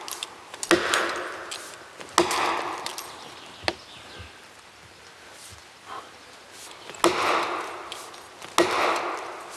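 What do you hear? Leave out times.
The back of an axe striking plastic felling wedges driven into the back cut of a large spruce.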